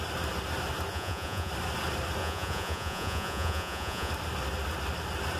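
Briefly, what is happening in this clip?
Triumph Bonneville T100's air-cooled parallel-twin engine idling steadily after an emergency start on a weak battery, a low, even rumble with no revving.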